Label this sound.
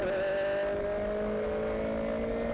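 race car engine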